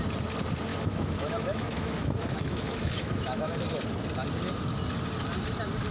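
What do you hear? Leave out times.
Riding inside a moving city bus.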